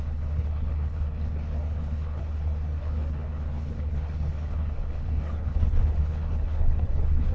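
A boat's motor running under way, a steady low drone, getting louder from about five seconds in.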